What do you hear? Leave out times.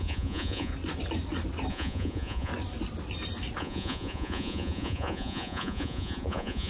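Close-miked chewing of a mouthful of sticky rice with mackerel chili dip: soft, wet mouth clicks and smacks at an irregular pace.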